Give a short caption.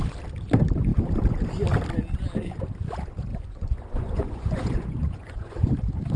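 Double-bladed kayak paddle stroking through the water.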